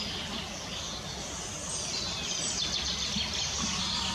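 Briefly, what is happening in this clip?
Several small songbirds singing at once, overlapping chirps and rapid trills, over a steady low background rumble.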